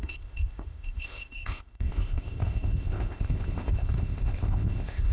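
A GoPro camera gives a few short, high beeps in answer to the voice command to stop recording. About one and a half seconds in, the sound cuts to a steady low rumble of wind and water on another camera's microphone, with a faint steady hum under it.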